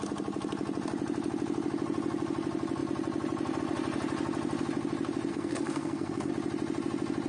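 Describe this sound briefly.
Engine powering a truck-mounted hydraulic log splitter, running steadily under the work of splitting logs.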